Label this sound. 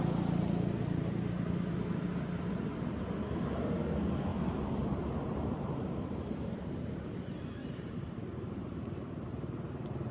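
motor vehicle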